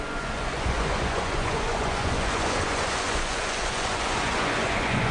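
Steady rushing noise of surf and wind over open water, with low wind buffeting building near the end as a storm sets in.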